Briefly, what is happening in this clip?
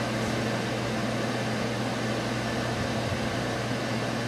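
Steady low hum with an even hiss: the constant background noise of a small room, of the kind a fan or air conditioner makes, with nothing else happening.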